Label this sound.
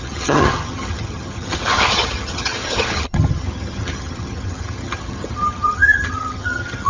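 whistling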